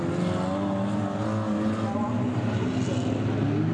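Several Lightning Rods race cars' engines running hard as the pack laps the oval. Overlapping engine notes rise and fall as the cars accelerate and pass.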